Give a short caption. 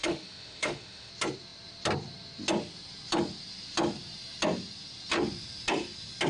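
Hammer driving a 2-foot length of rebar into the ground through a pre-drilled hole at the foot of a pool wall panel.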